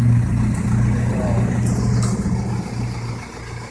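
A vehicle engine idling steadily with a low, even hum. It drops somewhat in level near the end.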